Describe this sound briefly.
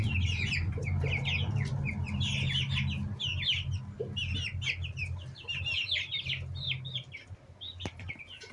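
A flock of 30-day-old Brahma chicks peeping and cheeping constantly as they feed, many short overlapping chirps. The chirping gets louder and busier past the midpoint.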